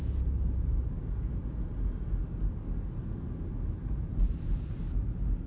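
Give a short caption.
Car cabin noise while driving: a steady low rumble of engine and tyres on the road.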